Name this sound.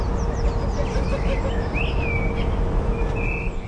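birds and footsteps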